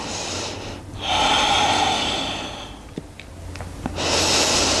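A woman breathing slowly and audibly close to the microphone: two long breaths, one starting about a second in and one about four seconds in, with a few faint small clicks between them. Slow breathing held through a yoga side stretch.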